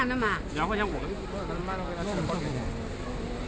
Guangqi Road, Shanghai - in the market
Walking through the Street, Traffic Sound, Walking through the market, Walking inside the old neighborhoods, Binaural recording, Zoom H6+ Soundman OKM II
Shanghai, China, 29 November, 10:05